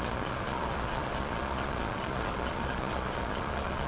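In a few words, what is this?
ticking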